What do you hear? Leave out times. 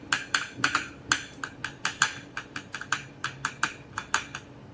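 Fingers tapping a small cup to shake baking soda out into a glass jar.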